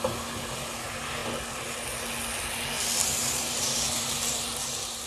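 Chicken and tomato mixture simmering in a covered pan on low heat: a faint steady hiss under the glass lid, growing a little brighter about three seconds in. A light clink comes just after the start as the lid is set on.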